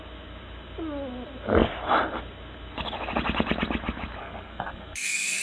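A sleeping bulldog-type dog making sleep sounds: a falling whimper, two short muffled woofs, then a rapid fluttering snore through slack lips. Near the end it changes abruptly to a high steady whine with a few sharp clicks, from a small toy quadcopter.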